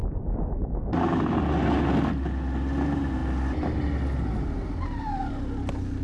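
Ski-Doo Expedition snowmobile engine running steadily as the sled is driven across snow. About a second in, the sound abruptly turns fuller and brighter.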